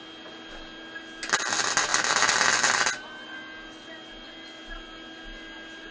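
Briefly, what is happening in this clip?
Wire-feed welder tack-welding a steel bar onto a mini bike's tube frame.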